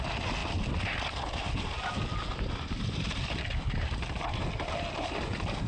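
Mountain bike running fast down a wet, muddy trail: constant tyre noise through the mud with the bike rattling and knocking over bumps, and wind rushing over the microphone.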